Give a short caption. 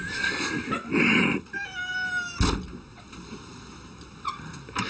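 A cat making several long, drawn-out meows whose pitch slides.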